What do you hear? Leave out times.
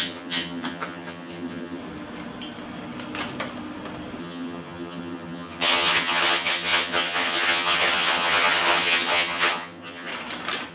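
Scattered knocks and clinks of a spoon, small glass bowl and utensils on a wooden cutting board.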